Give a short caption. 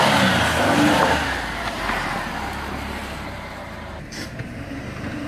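Jeep Wrangler engines revving hard under load on a steep dirt hill climb, in two long surges.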